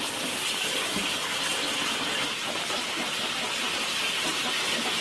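Water running steadily, an even rushing noise with a few faint knocks.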